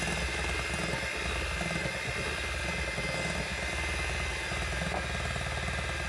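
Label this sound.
hand mixer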